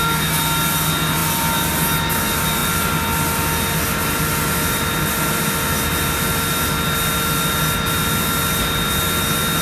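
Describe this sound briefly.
An automated robotic spray-painting line running: a steady rushing noise with a low hum and several steady whining tones.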